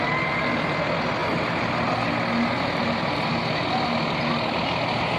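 Fire department ladder truck's diesel engine running steadily as the truck rolls past close by.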